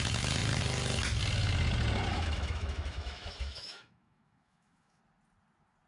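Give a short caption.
Riding lawn tractor engine, straight-piped with no muffler, cranked by its electric starter.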